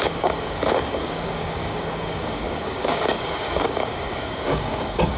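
Homemade FM radio with a TEA5767 tuner module being tuned across the band between stations: faint hiss broken by a string of short scratchy bursts and ticks.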